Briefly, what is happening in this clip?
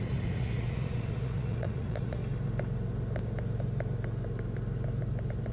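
Steady low engine drone with a constant hum.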